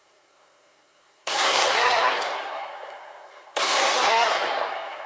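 Two pistol shots about two seconds apart, each sharp crack dying away slowly over about two seconds. They are aimed single shots in a three-round string at a 10-yard target.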